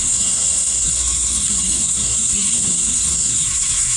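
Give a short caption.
Insects in the trees making a steady, high-pitched drone.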